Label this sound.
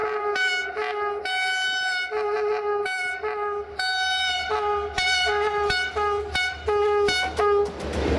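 train horn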